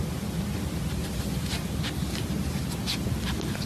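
A puppy's claws clicking lightly on a tile floor as it moves about: scattered faint ticks, with one sharper click near the end, over a low steady hum.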